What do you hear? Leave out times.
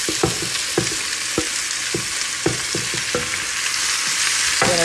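Cod pieces and chopped onions and peppers frying in a nonstick pan, a steady sizzle throughout.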